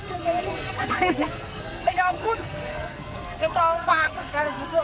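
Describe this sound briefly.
A group of people talking over one another in the open, in scattered, overlapping snatches of speech over a steady low background rumble.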